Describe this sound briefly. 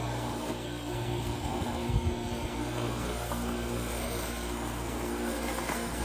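Corded electric lawn mower running steadily, its motor humming at an even pitch.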